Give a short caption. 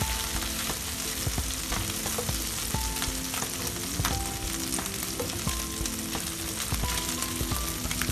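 Fresh shrimp and chopped spring onion sizzling steadily in hot cooking oil in a nonstick frying pan.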